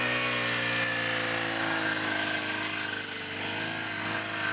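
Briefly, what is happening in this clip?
Backpack petrol brush cutter running steadily as it cuts grass, its engine note rising and falling a little as the head meets the turf.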